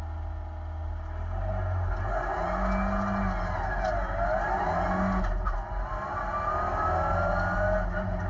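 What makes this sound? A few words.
car engine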